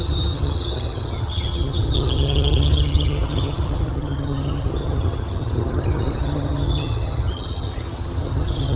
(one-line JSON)
{"title": "Morasko Nature Reserve, eastern border - wildboar kingdom", "date": "2015-04-11 12:38:00", "description": "(bianarual) forest activity at the border of the Morasko Nature Reserve. all treas crackling as if there are releasing pockets of air. inevitable roar of various planes.", "latitude": "52.48", "longitude": "16.90", "altitude": "138", "timezone": "Europe/Warsaw"}